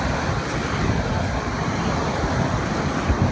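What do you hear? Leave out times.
Small ocean waves washing onto the beach in a steady rush, with wind buffeting the microphone in a low rumble.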